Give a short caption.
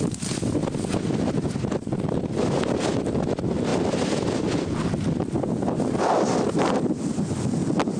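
Wind buffeting the camcorder microphone.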